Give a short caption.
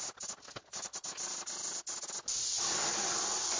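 Airless paint sprayer spraying primer, a loud high hiss.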